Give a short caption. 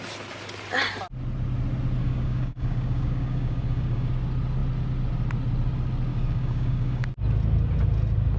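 Van engine and road noise heard from inside the cabin.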